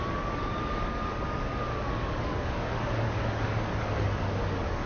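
Steady low rumble and hiss of street traffic ambience, with a faint thin siren-like tone that rises slightly and then slowly falls over the first half.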